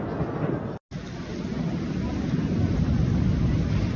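Heavy rain in strong wind, a steady loud roar with the wind rumbling on the microphone. The sound breaks off for an instant about a second in, then comes back just as loud.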